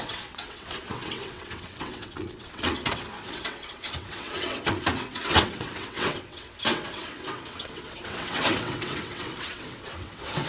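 A folding titanium camp stove being handled and set in place: irregular light metallic clinks and knocks, with the two loudest knocks a little after the middle.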